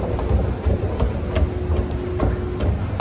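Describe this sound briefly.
Footsteps and knocks on a handheld microphone as a person steps onto a running escalator, over a steady hum.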